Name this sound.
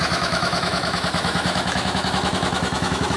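scooter engine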